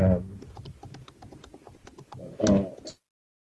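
Light, irregular typing on a computer keyboard, with two short wordless vocal sounds, one near the start and one nearer the end. The sound cuts out completely a little after three seconds in.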